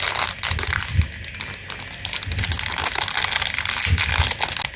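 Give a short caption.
Plastic jelly-candy wrappers being handled, crinkled and torn open, in irregular crackles with dull thuds between them.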